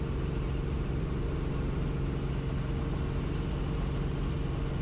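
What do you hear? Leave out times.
Helicopter in flight: a steady drone of rotor and engine with a constant low hum.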